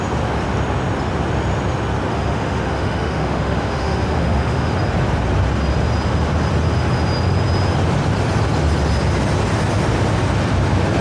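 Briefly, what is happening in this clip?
Steady outdoor rumble and noise from boat engines and wind.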